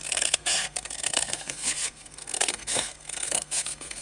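Scissors cutting through cardstock in a quick, irregular run of short snips, with the paper rustling as it is handled.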